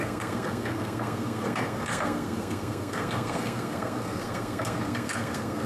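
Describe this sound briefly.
Small, irregular metallic clicks and ticks of a 3 mm Allen key and clamp screws being worked loose to take a flying-lead clamp off the instrument's metal side panel.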